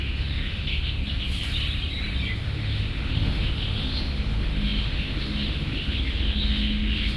Birdsong, Traffic Sound, In the bridge below